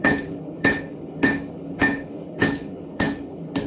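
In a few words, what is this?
hammer on anvil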